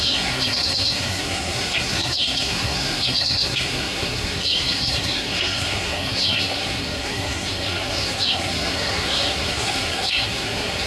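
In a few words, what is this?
bird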